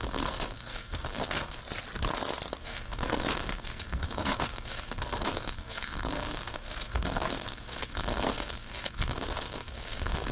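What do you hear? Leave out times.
Slime being squeezed, folded and poked by hand close to the microphone, giving dense, continuous crackling and crinkling pops.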